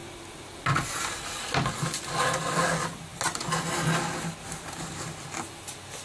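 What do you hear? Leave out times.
Handling noise from a large FDM 3D-printed plastic figure.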